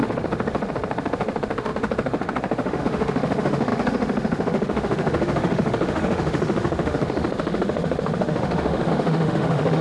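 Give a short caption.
Light two-blade helicopter running with its rotor turning at speed, a steady fast blade chop over engine noise. In the later part it lifts off the pad and passes overhead.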